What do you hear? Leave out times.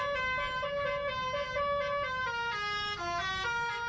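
A tour bus's basuri telolet horn plays a long tune of quick notes stepping up and down.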